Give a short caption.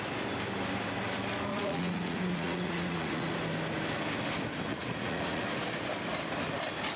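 A long freight train of covered hopper cars rolls past at close range, its steel wheels running loud and steady over the rail joints with clickety-clack.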